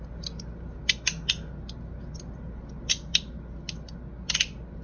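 Brass-framed fidget slider clicking as its tiles are pushed along by thumb: about a dozen short, sharp clicks at an uneven pace.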